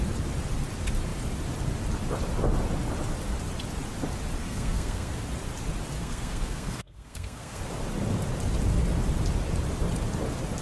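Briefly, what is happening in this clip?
Steady rain with low rumbles of thunder that swell and fade several times.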